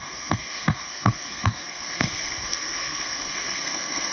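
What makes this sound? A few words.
wood splitting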